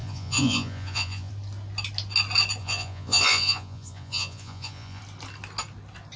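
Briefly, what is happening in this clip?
Irregular clicks and clinks of stewed beef-foot bone and a spoon knocking against a ceramic bowl as the meat is pulled apart by hand.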